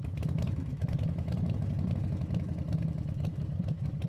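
An engine running steadily with a fast, even pulse.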